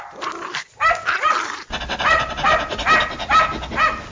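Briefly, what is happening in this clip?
Dog barking: a few single barks.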